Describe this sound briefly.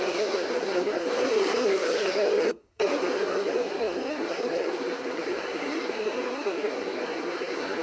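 Steady rush of ocean surf breaking on a rocky shore, with some wind.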